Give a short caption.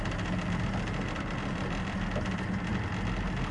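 Small motorboat's engine running steadily at low speed, a constant low hum with a steady hiss above it.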